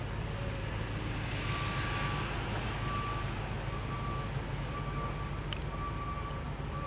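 Vehicle reversing alarm beeping in a steady single tone about once a second, starting about one and a half seconds in, over a steady low rumble.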